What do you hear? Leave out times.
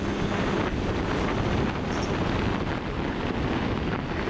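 Motorcycle being ridden at speed, wind buffeting the microphone over the engine.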